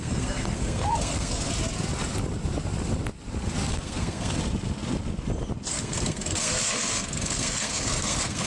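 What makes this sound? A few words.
go-kart engine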